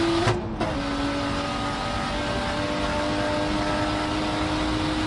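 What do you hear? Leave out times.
Single-turbo BMW race car engine heard onboard at speed on track.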